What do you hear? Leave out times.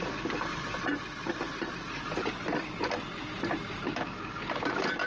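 Short metallic knocks and clicks of towing gear being handled.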